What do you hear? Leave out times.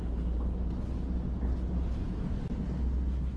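A steady low rumble with a few faint ticks through it.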